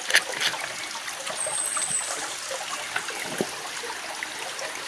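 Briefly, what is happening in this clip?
Shallow stream trickling steadily over rocks.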